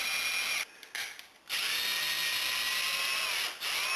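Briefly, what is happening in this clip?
Electric drill-driver boring through green hazel wood with a long 8 mm wood bit.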